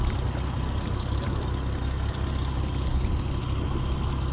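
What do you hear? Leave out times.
Water sloshing and trickling against the hull of a small boat, over a steady low rumble.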